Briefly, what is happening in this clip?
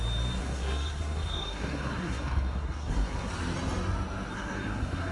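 Hong Kong double-decker electric tram running along its street track, heard from the upper deck: a steady low rumble of wheels and motors.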